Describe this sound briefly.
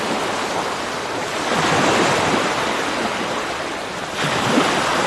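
Small waves washing onto a sandy beach.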